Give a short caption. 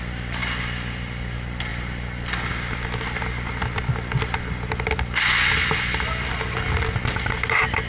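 Inline hockey play close to the goal: the rolling and scraping of inline skate wheels on the rink floor.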